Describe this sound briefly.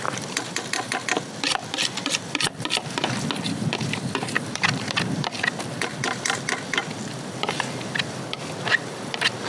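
Eggplant frying in oil in a pan, sizzling loudly while being stirred with a wooden spoon.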